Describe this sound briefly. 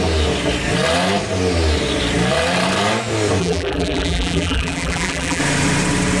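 Turbocharged Toyota 2RZ-FE 2.4-litre four-cylinder in a Tacoma, idling through a 2.5-inch straight-pipe exhaust with no muffler and revved several times, each rev rising and falling back to idle.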